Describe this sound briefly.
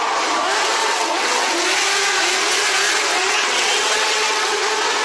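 Quad bike engines revving hard, their pitch rising and falling over a steady loud roar of noise.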